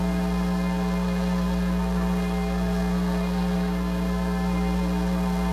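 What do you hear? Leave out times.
Steady electrical mains hum, a constant buzz with many evenly spaced overtones and no change in pitch or level.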